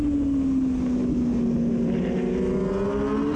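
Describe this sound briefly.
Kawasaki ZX6R's inline-four engine running hard at racing revs, its pitch climbing and falling again and again, with quick drops and jumps at the gear changes.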